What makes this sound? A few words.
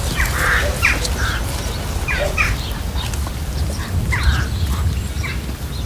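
crow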